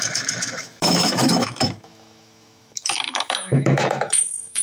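Homemade benchtop lathe running as a twist drill bores into spinning brass stock, cut off suddenly about a second in. After that come short bursts of clicking and clattering metal parts, a brief near-silent gap, and more irregular clicks and knocks with a thin high tone near the end.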